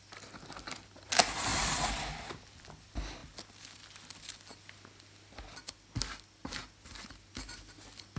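Plastic cling film pulled off its roll with a rasp about a second in, then crinkles and light taps as it is pressed over a foil cake board, and a short tearing rasp near the end as the sheet is cut off.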